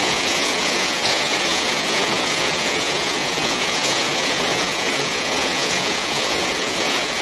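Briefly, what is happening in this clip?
Steady rain falling, an even hiss with no distinct drops or other events standing out.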